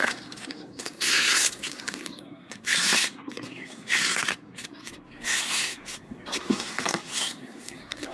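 Rubber flip-flop sole scraping and grinding on gritty concrete in about half a dozen short strokes, shredding a dead scorpion underfoot.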